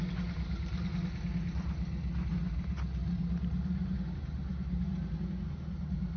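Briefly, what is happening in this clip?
Chevrolet 350 cubic-inch V8 idling steadily, a deep even rumble.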